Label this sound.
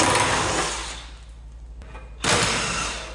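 impact wrench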